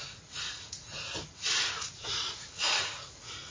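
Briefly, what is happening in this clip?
A woman's heavy breathing during an exercise routine.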